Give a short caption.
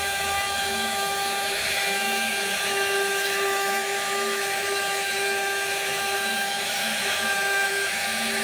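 CNC router spindle running with a steady high whine while its cutter carves a relief pattern into a wooden panel, with an even hiss of wood being chipped away.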